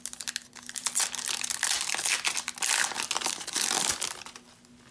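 Foil wrapper of a 2019 Optic baseball card pack crinkling and tearing as it is ripped open by hand. The crackling comes in quick sharp strokes, is loudest about three seconds in, and stops about a second before the end.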